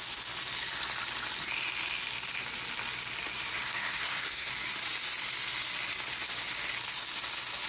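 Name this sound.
frying chicken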